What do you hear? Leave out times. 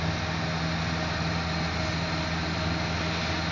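Steady engine hum and road noise heard inside a moving car's cabin.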